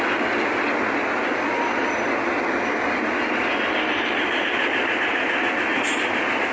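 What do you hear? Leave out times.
Diesel freight locomotives (EMD MP15AC and GE C30-7) rolling slowly past at close range, engines running and wheels on the rails in one steady, loud rumble.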